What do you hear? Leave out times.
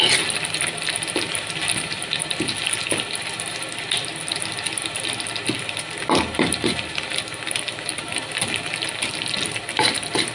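Wooden spatula scraping and knocking against a metal pan while stirring chopped leafy greens frying in oil, over a low steady sizzle. The knocks come irregularly, often in quick clusters.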